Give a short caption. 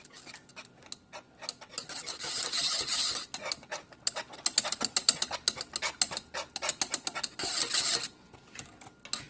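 A kitchen utensil stirring and scraping a thick starch-and-agar cheese mixture around a speckled nonstick pan on the burner: a fast, continuous rasping with a few short pauses. The mixture is being cooked down until it thickens.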